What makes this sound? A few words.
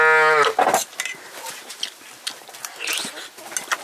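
livestock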